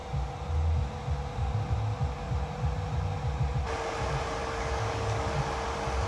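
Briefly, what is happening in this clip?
Outdoor car-show ambience: irregular low rumbling gusts on the microphone, a steady hum, and indistinct voices. The background shifts abruptly several times.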